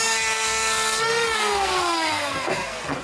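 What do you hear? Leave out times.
Metabo HO 26-82 electric planer (620 W motor, two-knife cutter head up to 17,000 rpm) running and planing wood under load.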